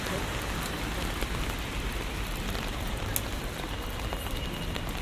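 Steady rain falling on a city street, an even hiss with scattered single drops ticking.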